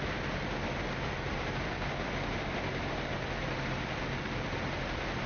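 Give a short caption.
Maize sheller (corn thresher) running steadily with a loud, continuous mechanical drone and a dense noisy rush as it threshes the cobs and shelled kernels stream out.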